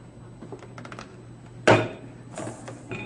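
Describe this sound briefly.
Sharp knocks and clatter from a clear plastic box and its lid as puppets handle it: a scattered series of taps.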